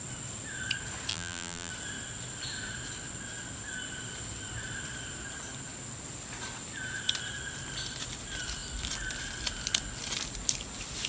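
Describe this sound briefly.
Forest sounds: a steady high insect drone.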